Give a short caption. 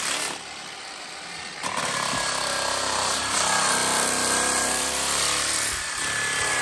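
Cordless DeWalt power saw running steadily as it cuts into a peeled log.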